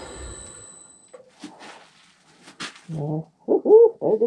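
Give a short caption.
Wood lathe running with a steady motor whine while a turning tool cuts a spinning blank of walnut and blue-pigmented epoxy, giving a coarse scraping hiss that stops briefly a few times as the tool is lifted.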